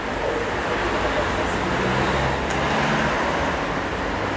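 City street traffic: a steady rush of passing road vehicles, with a low engine hum swelling about one and a half seconds in and fading about a second and a half later.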